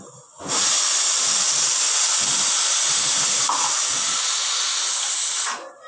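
Pressure cooker letting off steam: a loud steady hiss that starts about half a second in and stops suddenly some five seconds later. A few light clicks follow near the end.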